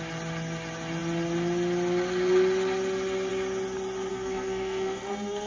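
Hoverboard hub motor, driven by a brushless motor controller, spinning a fan blade at high speed: a steady motor whine and blade whir whose pitch climbs slowly as the motor speeds up.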